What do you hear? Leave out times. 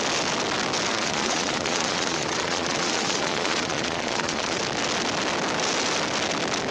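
Loud, steady rushing of strong wind from a hurricane-simulator wind machine, blasting across the microphone.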